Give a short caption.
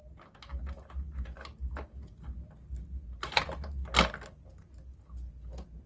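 Light clicks and taps of plastic toy parts and soft handling of play dough as a toy play-dough noodle press is loaded and pressed out.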